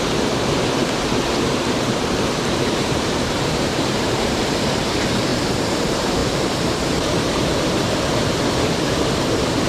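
Steady rush of flowing creek water, an even noise without breaks.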